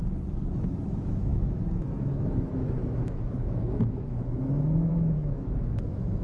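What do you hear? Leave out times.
Vehicles driving through floodwater: a loud, steady low rumble of engines and churned water, with indistinct voices in the background.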